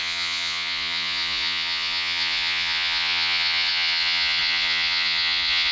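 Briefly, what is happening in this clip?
N gauge model train running on the layout: the locomotive's small motor whirring and the wagons' wheels rattling on the rails.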